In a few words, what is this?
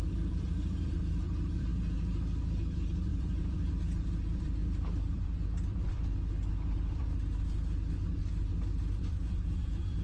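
car engine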